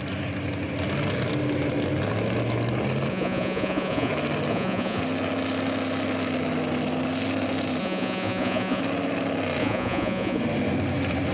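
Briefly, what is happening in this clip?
Modified four-wheel-drive pulling trucks' engines at full throttle under load. The first winds up and holds a rapidly wavering high pitch.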